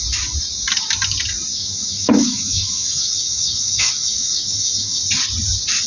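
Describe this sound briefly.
Aerosol spray-paint can hissing in short spurts.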